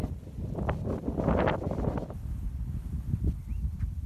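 Wind buffeting a phone's microphone: an uneven low rumble throughout, with a louder, brighter rush about one and a half seconds in.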